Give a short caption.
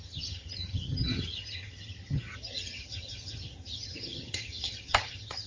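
Birds chirping faintly: many short, high, falling chirps keep coming throughout.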